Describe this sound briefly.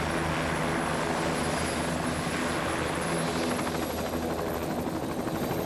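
Bell 206 JetRanger turbine helicopter running on the ground with its two-blade rotor turning.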